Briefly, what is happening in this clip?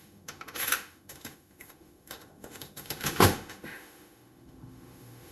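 Scattered clicks and knocks of a door and of handling.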